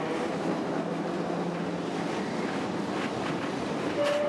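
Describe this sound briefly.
Vintage Porto tram running along street track, heard from inside the car.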